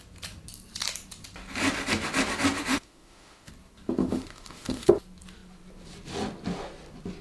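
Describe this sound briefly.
A series of kitchen utensil sounds.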